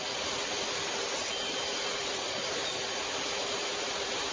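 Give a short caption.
Jobsite table saw running steadily, a constant whine over the blade noise, as it cuts notches into wooden legs.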